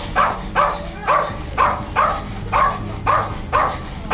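Small Spitz dog barking nonstop, about two sharp, evenly spaced barks a second. It is forceful, aggressive barking at strangers who have come into the home.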